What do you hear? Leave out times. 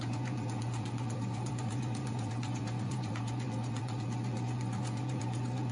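Large commercial floor-standing planetary mixer running steadily, its paddle creaming cream cheese and sugar in a stainless steel bowl: a constant, even motor hum.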